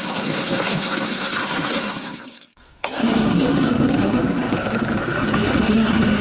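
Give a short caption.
Water running in a steady hissing stream as it is added to curd for churning.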